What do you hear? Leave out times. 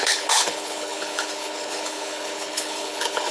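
Scattered clicks and knocks of plastic and metal parts as a Nespresso coffee machine's casing is fitted back together and its panel screws are turned with a hand screwdriver.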